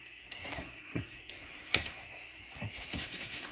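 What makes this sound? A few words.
puppy paws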